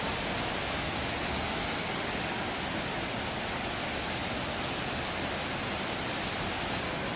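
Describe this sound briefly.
Great Falls of the Passaic River: a steady rush of water pouring down into the gorge.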